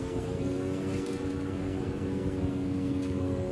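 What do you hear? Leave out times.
Toro TimeCutter zero-turn mower's 22.5-horsepower engine running steadily as the mower drives and turns across the lawn.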